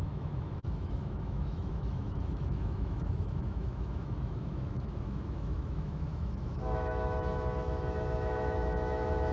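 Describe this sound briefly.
Steady low road and wind rumble inside a moving car running alongside a train.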